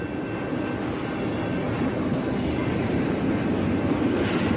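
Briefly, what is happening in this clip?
Freight train of autorack cars rolling past.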